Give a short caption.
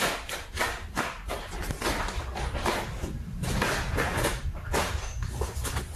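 A large paper envelope crinkling and rustling in quick bursts as a cat paws, pushes and pounces on it on a tile floor.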